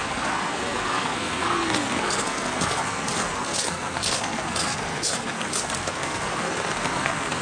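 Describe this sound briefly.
Heavy rain falling steadily.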